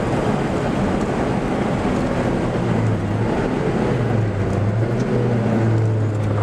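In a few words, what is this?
car engine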